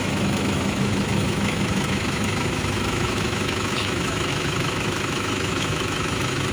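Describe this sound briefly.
Steady hiss of water spraying from a hose nozzle onto an SUV's hood and body panels, over a constant motor hum, with a couple of faint clicks.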